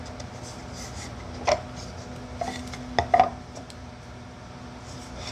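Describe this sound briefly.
Wooden lid parts being handled and set down on a workbench among bar clamps.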